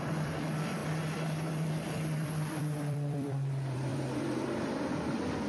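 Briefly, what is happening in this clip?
Twin-engine propeller aircraft taking off, its engines and propellers droning loudly.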